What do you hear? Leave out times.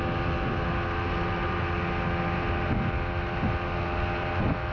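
Outboard motor driving a small open boat, running steadily under way with wind buffeting the microphone and water rushing along the hull.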